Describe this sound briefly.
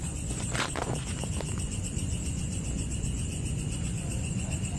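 Crickets chirping steadily in a high, rapidly pulsing chorus, with a few sharp clicks.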